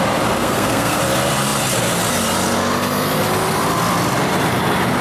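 Road traffic pulling across the tracks as the crossing gates lift: cars, a pickup and a truck accelerating close by, engines rising in pitch over steady tyre noise.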